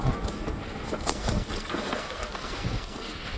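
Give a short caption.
Wind buffeting the microphone of a mountain bike's camera while riding a dirt trail, over the rumble of tyres rolling on dirt, with scattered short knocks and rattles from bumps.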